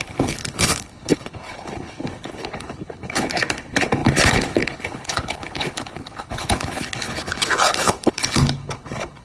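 Cellophane wrap crinkling and tearing as a cardboard trading-card mini box is unwrapped, then the box being opened and its foil card packs handled. Irregular rustles with a short quiet pause near the end.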